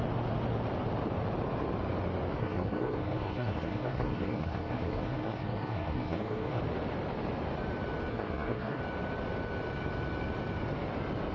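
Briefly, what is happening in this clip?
Onboard sound of a radio-controlled model airplane in flight: wind rushing over the camera and the motor's whine, its pitch gliding up and down with the throttle.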